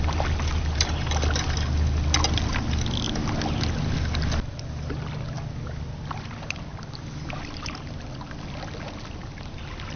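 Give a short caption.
Lake water lapping against a fishing kayak while a fish is being played, with a few light clicks and knocks of gear on the kayak.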